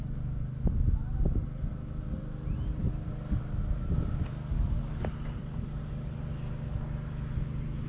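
Steady low engine hum of motor traffic on a nearby road, with a few faint knocks.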